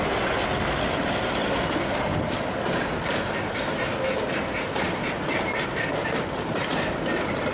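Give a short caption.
Electric street trams running past close by on street track, their steel wheels clattering over the rails with a continuous rumble.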